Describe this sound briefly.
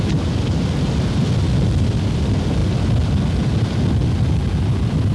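Steady low rumble of a car driving slowly along a country road, engine and tyre noise heard from the car itself, with wind buffeting the microphone.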